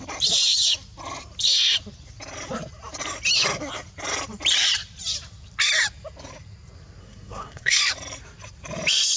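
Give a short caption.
Baby macaques screaming in short, shrill bursts, one after another, while wrestling and biting.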